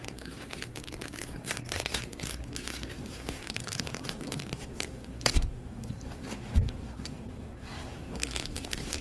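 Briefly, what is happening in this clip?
Plastic packaging crinkling and tearing in spells as a plastic-bagged package and its foam wrap are handled and opened.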